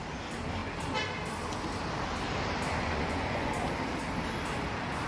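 Steady outdoor city background noise with a low traffic rumble. A brief high-pitched squeak comes about a second in.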